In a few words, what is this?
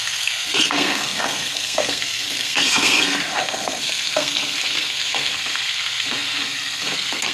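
frying food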